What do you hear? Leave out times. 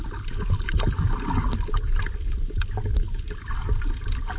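Muffled underwater water noise picked up by a submerged camera: a continuous low rumble and sloshing that swells and fades unevenly, with scattered faint clicks.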